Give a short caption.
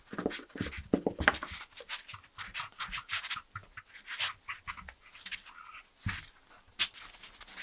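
Pliers twisting and pulling a desoldered pipe out of a brass lighter tank: a run of small scraping clicks and creaks of metal on metal, with short high squeaks.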